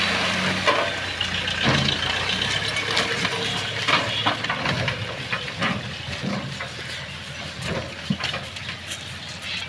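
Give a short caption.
Tractor engine running steadily, with scattered knocks and rustles over it.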